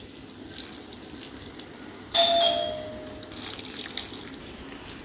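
Water poured from a paper cup, faintly trickling and splashing onto loose soil in a cut plastic bottle. About two seconds in, a single bell-like ding sounds and fades away over a second or two, louder than the pouring.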